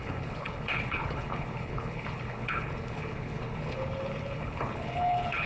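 Pork pieces simmering in broth in a stainless steel pot, with a steady bubbling hiss, while a ladle stirs them and knocks sharply against the pot a few times.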